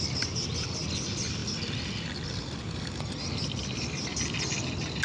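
Outdoor background of insects and birds chirping in a steady high chorus, with a brief louder rasp near the end.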